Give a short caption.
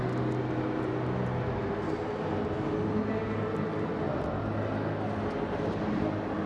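Steady ambience of a large exhibition hall.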